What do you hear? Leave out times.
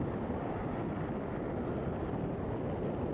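Boeing 777-200's two GE90 turbofan engines at takeoff thrust, heard from behind: a loud, steady roar as the airliner rolls down the runway, lifts off and climbs away.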